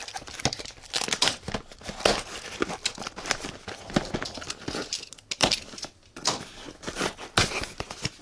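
Cardboard shipping box being cut open with a utility knife, then its taped flaps torn back and handled. Irregular scraping, crinkling and ripping of packing tape and cardboard.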